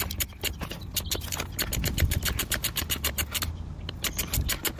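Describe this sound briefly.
Hand ratchet clicking in repeated runs of quick strokes with short pauses, cranking a makeshift press that draws a new front control arm bushing into its axle mount.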